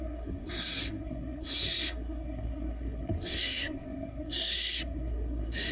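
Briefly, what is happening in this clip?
Barn owl nestlings hissing.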